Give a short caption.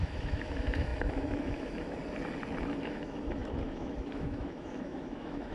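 Mountain bike rolling fast down a gravel dirt road: a steady rush of tyre noise with the bike rattling over the stones, and a gusting low rumble of wind on the handlebar-mounted camera.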